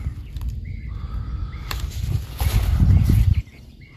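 Outdoor wind buffeting a handheld camera's microphone: a low rushing noise that stops abruptly near the end, with a few faint bird chirps.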